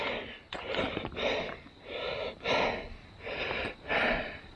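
A hiker breathing hard while walking, rhythmic breaths in and out close to the microphone, with a few faint clicks of footsteps on the trail.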